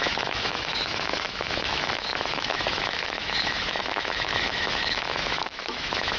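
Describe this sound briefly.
Steady rain falling, with many close drop hits.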